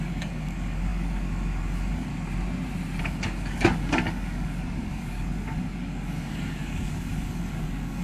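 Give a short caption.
JCB backhoe loader's diesel engine running steadily while the backhoe arm digs, with a few short sharp knocks.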